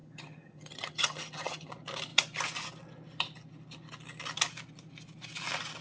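Scissors snipping through a folded sheet of A4 paper, cutting along the fold line: a run of short, irregular snips as the blades close and open.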